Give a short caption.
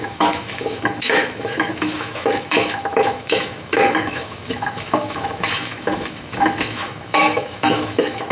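A spatula stirring sliced onion, shallots, garlic and ginger in a stainless steel pan, clacking and scraping against the metal over a light sizzle of frying.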